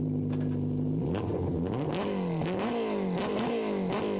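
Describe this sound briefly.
BMW E30 M3 Group A rally car's 2.3-litre S14 four-cylinder engine idling steadily and loud at close range.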